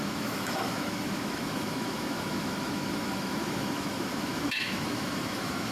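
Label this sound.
hand tools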